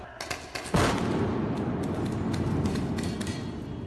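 A loud bang about a second in, followed by a long rolling rumble with scattered sharp cracks, like shots or fireworks going off.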